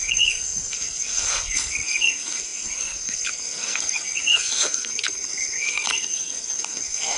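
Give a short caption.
Outdoor insect ambience: a steady high-pitched insect drone.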